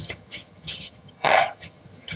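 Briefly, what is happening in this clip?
Handling of a hockey-card tin as it is opened: a few sharp clicks and knocks.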